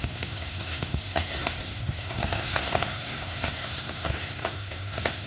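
Fresh curry leaves frying in hot oil with mustard seeds and dried red chillies in a clay pot: a steady sizzle with many small crackling pops as the tempering for sambar fries. A ladle stirs through it partway in.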